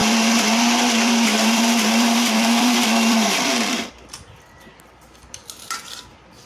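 Electric mixer grinder running for about four seconds, grinding soaked chana dal coarsely without water into vada batter, then switched off, its motor dropping in pitch as it winds down. A few light clinks follow.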